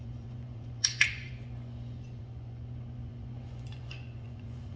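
Dog nibbling at a treat held in a plastic-buckled harness: two sharp clicks close together about half a second in, then a couple of fainter ticks later, over a steady low hum.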